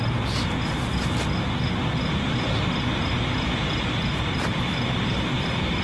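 An insect, cricket-like, chirping steadily at about four high chirps a second over a low background rumble, with a few brief soft rustles as a person drops to the grass and gets up.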